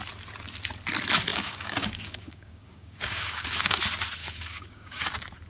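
Clear plastic packaging bag crinkling as it is handled, in irregular bursts with a short lull about two and a half seconds in.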